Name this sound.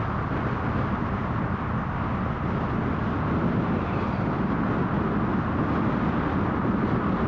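car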